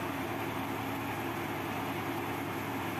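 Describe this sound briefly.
Diesel-powered homemade band sawmill running steadily with a continuous low mechanical hum.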